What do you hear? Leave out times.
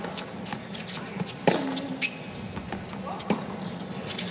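Tennis rally on a hard court.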